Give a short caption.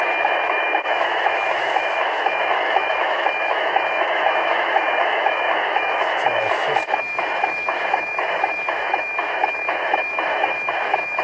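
NOAA-18 weather satellite's APT image signal, received on an Anytone D878UV Plus handheld radio and heard through its speaker. It is a steady high tone over hiss.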